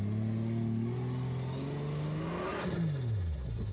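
Turbocharged Nissan TB42 straight-six petrol engine working hard under load, revs climbing slowly with a rising turbo whistle. About two and a half seconds in there is a brief rush of noise, the revs drop sharply and the turbo whistle winds down.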